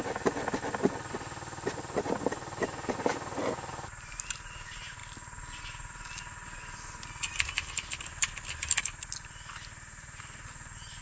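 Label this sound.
knife cutting bread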